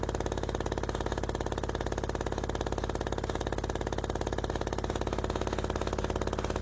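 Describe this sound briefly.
Dayton Audio Epique E150HE-44 subwoofer driver, bare on the bench, driven with a low-frequency test tone and pushed to its maximum excursion: a steady low tone with many overtones.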